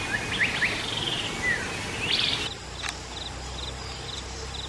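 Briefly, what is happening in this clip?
Wild birds calling over a steady outdoor background.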